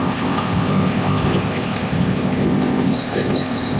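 Steady outdoor traffic noise, with a vehicle's engine growing a little louder in the second half.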